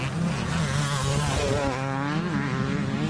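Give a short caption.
Several two-stroke motocross bikes racing, their engines revving hard, pitch rising and falling as the riders work the throttle and shift.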